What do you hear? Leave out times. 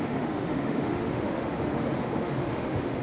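Mountain river rushing through shallow rapids over stones, a steady rush of churning water.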